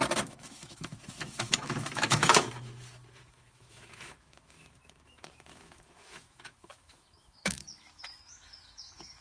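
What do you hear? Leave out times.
Handling noise: irregular knocks, thumps and rustles as a hand-held phone is moved around a parked car's front luggage compartment and cabin.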